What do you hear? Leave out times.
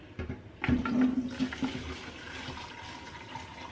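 Beef broth being poured from a pot through a sieve into another pot.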